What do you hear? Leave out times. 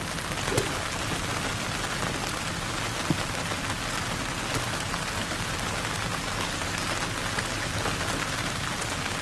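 Steady hiss of light rain falling, with a few faint scattered drip ticks.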